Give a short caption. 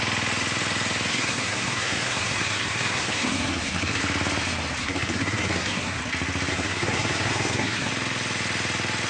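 Small diesel engine of a lifted Wheel Horse garden tractor running steadily, freshly cold-started.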